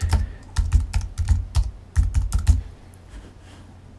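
Typing on a computer keyboard: a quick run of about a dozen key presses lasting some two and a half seconds, then the typing stops.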